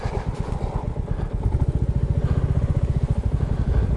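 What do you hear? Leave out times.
Royal Enfield Classic 350's single-cylinder engine running.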